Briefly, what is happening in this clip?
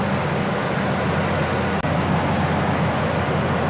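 Rain pouring steadily onto a puddle on bare ground: a loud, even hiss of splashing drops.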